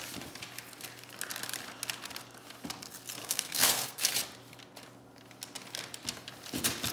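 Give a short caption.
Gift wrapping paper being torn and crumpled off a large box, in irregular rips and rustles with short pauses between them.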